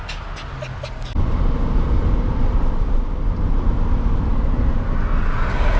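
Inside a camper van's cab on the move: steady engine and road rumble that comes in abruptly after about a second and a half, following a quieter stretch with a few light clicks.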